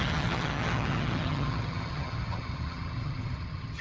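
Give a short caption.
Shinkansen bullet trains passing through the station at high speed.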